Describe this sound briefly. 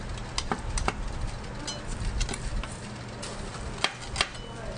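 Street-food cooking on a flat-top griddle: a steady sizzle over a constant low hum.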